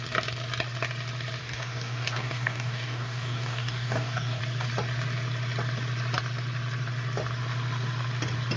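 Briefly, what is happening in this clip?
Raw chicken pieces sizzling in a stainless pot of sautéed garlic and onions as they are stirred with a wooden spoon, with scattered knocks of the spoon against the pot.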